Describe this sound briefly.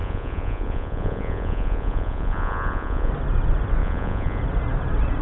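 Outdoor garden ambience: a steady low wind rumble on the microphone.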